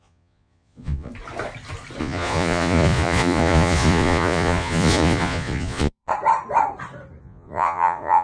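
Bathwater splashing heavily for about five seconds as a cat goes into a filled bathtub, stopping abruptly. After that, a dog barks in short bursts, three or four times.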